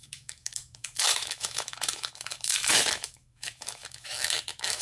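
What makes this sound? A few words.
foil wrapper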